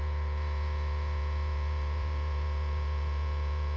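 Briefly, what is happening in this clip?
Radical race car's engine idling while the car stands still.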